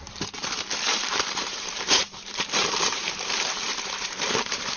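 Packing paper crumpling and crinkling as it is pulled off a plastic toy part, with a sharper, louder rustle about two seconds in.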